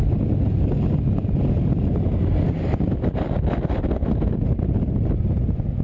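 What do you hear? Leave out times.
Indian motorcycle cruising at steady road speed: a low, steady engine rumble under wind rushing over the microphone.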